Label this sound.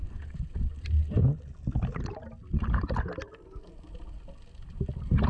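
underwater bubbles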